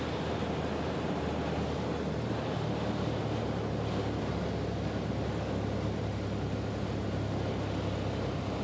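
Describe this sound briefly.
Citabria light aircraft's piston engine and propeller heard from inside the cockpit, a steady drone mixed with wind noise through descent and touchdown.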